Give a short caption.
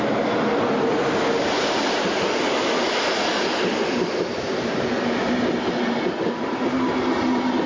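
Passenger coaches of a locomotive-hauled train rolling past at close range: a loud, steady rumble of steel wheels on rail with some clickety-clack over the rail joints. A low tone under it slowly falls in pitch as the train slows.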